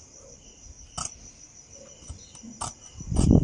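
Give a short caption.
Tailor's scissors cutting through two layers of blouse fabric.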